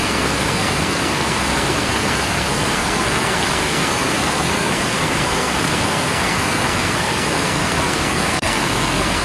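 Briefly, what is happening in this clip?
A shallow river flowing over boulders and stones: a steady, unbroken rush of water.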